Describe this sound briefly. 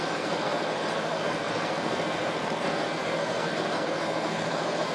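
Lamborghini tractor's diesel engine running steadily under load while it pulls a mounted plough through the soil.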